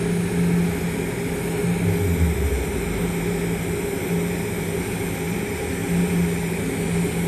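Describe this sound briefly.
TIG welding arc on stainless steel pipe, run at 175 amps from an Everlast Powertig 250EX inverter: a steady electric hum with hiss.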